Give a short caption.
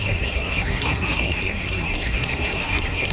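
Spinning fishing reel being cranked to bring in the line, a fast, even ticking whir, over wind rumbling on the microphone.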